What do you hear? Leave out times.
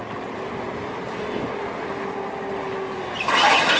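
Small car ferry's engine running with a steady hum as it comes in to the slipway.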